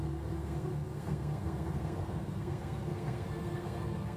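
Loud, steady low roar of the Rain Vortex, a tall indoor waterfall plunging into its basin.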